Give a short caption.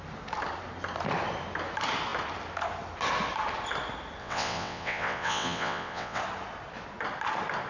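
A long table tennis rally.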